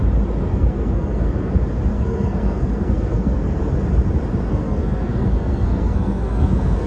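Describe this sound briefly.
Steady deep rumble of an off-road vehicle's engine running and blizzard wind, heard from inside the cab.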